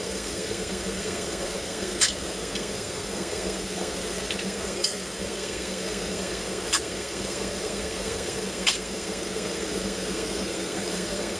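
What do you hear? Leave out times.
Steam hissing steadily from a steam locomotive standing still.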